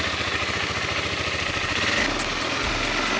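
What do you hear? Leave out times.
KTM 390 Adventure's single-cylinder engine running steadily at low revs.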